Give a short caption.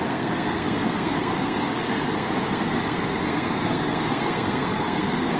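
Muddy floodwater rushing steadily over and around a broken concrete low-water bridge on a swollen creek.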